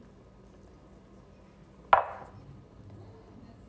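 A single sharp knock about two seconds in that dies away quickly: a small bowl of cinnamon set down on a wooden tray.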